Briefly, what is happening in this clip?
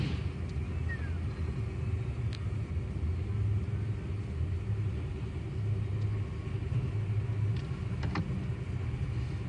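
Low steady rumble of an idling car and automatic car-wash machinery, heard from inside the car's cabin.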